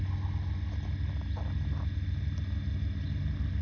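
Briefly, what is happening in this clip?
Radio-controlled hydraulic excavator working: its pump motor runs steadily with a low, pulsing rumble under a constant high whine as the machine swings and digs.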